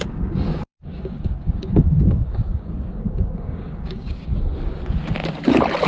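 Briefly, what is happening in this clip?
Water sloshing and trickling as a small plastic cup is dipped into the water beside a kayak and scooped up.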